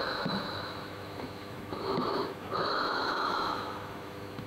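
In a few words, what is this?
breathing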